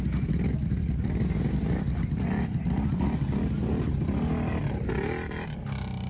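A Can-Am ATV's V-twin engine revving up and down hard under load as the quad churns through deep muddy water, with splashing from the spinning tyres. The revving eases slightly about five seconds in.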